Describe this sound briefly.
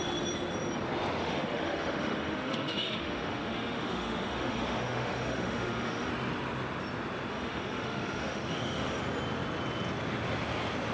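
Busy city-street traffic: motorcycle and car engines running in a steady din.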